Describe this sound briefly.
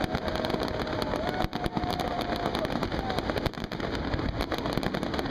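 Fireworks display going off without pause: a dense run of bangs and crackling from many bursting shells and cakes.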